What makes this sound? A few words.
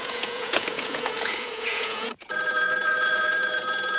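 telephone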